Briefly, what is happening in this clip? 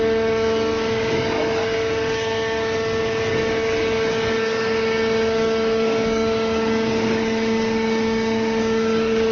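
Hydraulic baler running: its electric motor and hydraulic pump give a steady hum with a pump whine, and some higher overtones come and go.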